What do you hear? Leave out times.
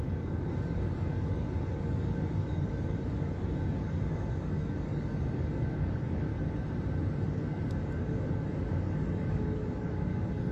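Jet airliner engines heard inside the cabin while climbing after takeoff.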